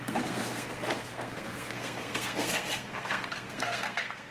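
Hard plastic vacuum parts and packaging being handled: irregular clacks, knocks and rustling.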